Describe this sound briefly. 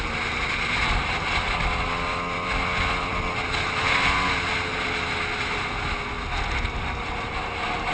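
Motor scooter engine accelerating.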